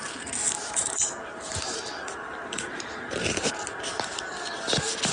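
Scissors snipping open a handmade paper blind bag, with scattered sharp clicks and paper crinkling; the loudest snip comes about a second in.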